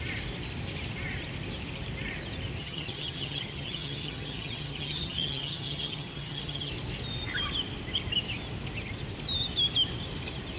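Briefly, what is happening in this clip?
Several small birds chirping and trilling almost without pause, over a steady low background rumble.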